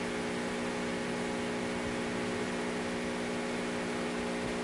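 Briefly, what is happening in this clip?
Fluorescent light buzzing with a steady electrical hum that holds the same pitch and level.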